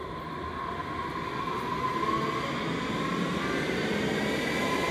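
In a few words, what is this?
train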